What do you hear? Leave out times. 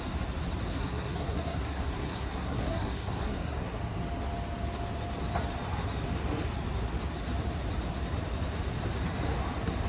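Odakyu 8000 series electric train running, heard from inside the driver's cab: a steady rumble of wheels and running gear on the track.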